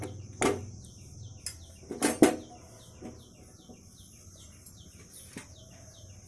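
A bird calling in short falling chirps, about three a second, over a steady high hiss. A few louder knocks come in the first couple of seconds.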